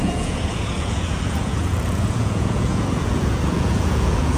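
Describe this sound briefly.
City street traffic passing close by.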